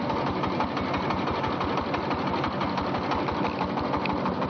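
A river boat's engine running steadily with a fast, even chug.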